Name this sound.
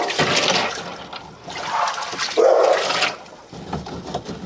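water splashing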